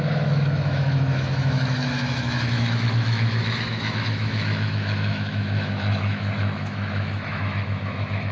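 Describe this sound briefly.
A Supermarine Spitfire and a P-51 Mustang flying past together, their Rolls-Royce Merlin V12 piston engines droning.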